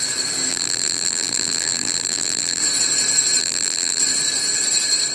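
Altar bells rung without pause at the elevation of the consecrated host: a steady, high, shimmering ringing that starts abruptly and stops near the end.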